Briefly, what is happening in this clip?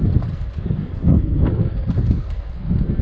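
Wind buffeting the camera's microphone: a gusty low rumble that swells and drops throughout.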